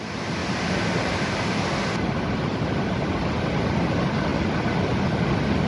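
Steady rushing of a fast-flowing stream pouring over rocks, swelling a little about half a second in.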